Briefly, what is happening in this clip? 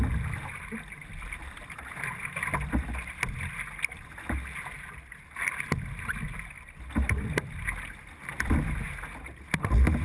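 C1 sprint canoe being paddled hard, heard close from a camera on the boat's deck.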